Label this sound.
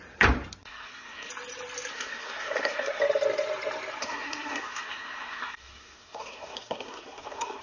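pouring water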